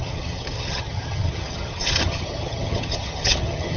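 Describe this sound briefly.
Onion being cut with a blade: irregular crisp cuts and scrapes, a dozen or so scattered through.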